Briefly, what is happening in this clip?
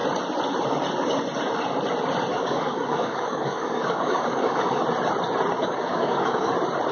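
Small mountain waterfall and stream rushing over rocks: a loud, steady rush of water.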